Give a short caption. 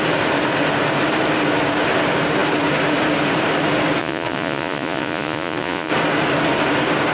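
Steady mechanical hum and hiss, with a low tone held evenly throughout.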